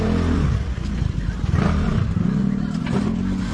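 Small motorbike engine on the road, its pitch rising and falling twice as it revs, with a few faint clicks of hand tools on metal.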